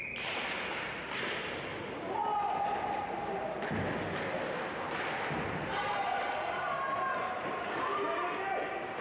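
Ice hockey arena sounds: a babble of players' and spectators' voices with several thuds of pucks and sticks hitting the boards. It opens with a steady high tone lasting under a second.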